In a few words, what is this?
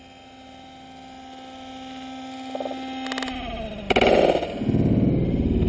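RC plane motor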